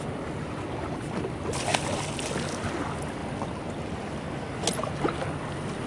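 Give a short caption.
Lake water lapping against the hull of a bass boat drifting in a light chop, with steady wind noise on the microphone.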